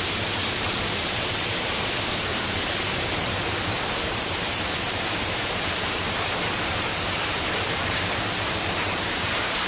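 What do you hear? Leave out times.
Loud, steady industrial hiss with a faint low hum underneath, the continuous machinery noise of a steel fabrication shop.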